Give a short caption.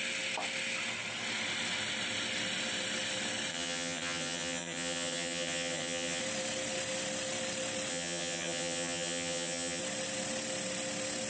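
A Bridgeport-clone milling machine is cutting a slot in a silicon bronze bar with a half-inch solid carbide end mill. It makes a steady machine hum with two held tones under a loud, even hiss from the air and coolant mist blast.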